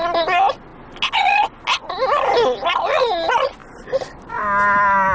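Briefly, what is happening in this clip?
An English bulldog puppy howling and yelping in fast, wavering, warbling calls that break off and restart.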